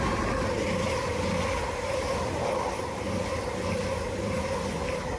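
A train passing along the line, loudest about half a second in and then slowly fading, with a steady droning tone under the rumble and rail noise.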